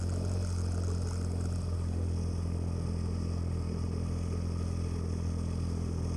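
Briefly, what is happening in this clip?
A boat's engine and saildrive propeller, heard underwater.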